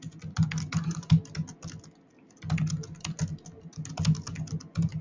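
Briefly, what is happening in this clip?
Typing on a computer keyboard: quick runs of keystrokes.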